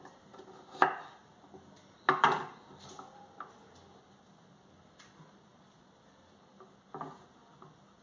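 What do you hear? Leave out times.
Kitchen knife chopping carrots on a wooden cutting board.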